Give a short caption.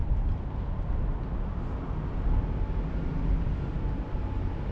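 Ford Transit camper van driving slowly, heard as a steady low rumble of engine and road noise.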